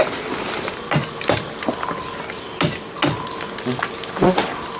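About six sharp cracks and snaps as rotten wood and bark are pulled and broken away by hand from a hollow tree trunk holding a stingless bee nest, over a faint steady insect hum.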